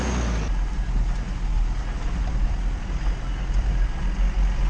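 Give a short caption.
Small flatbed truck's engine running as it drives, heard from the roadside as it comes closer and grows louder.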